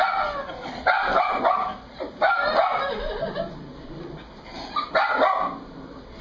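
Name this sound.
dog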